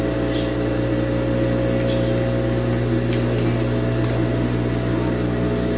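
Steady electric hum of an industrial sewing machine's motor running idle, not stitching, with a few faint rustles and ticks of fabric being handled.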